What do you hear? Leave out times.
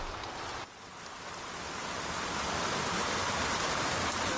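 A few footsteps on the trail.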